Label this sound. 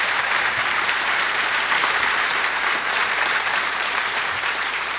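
applause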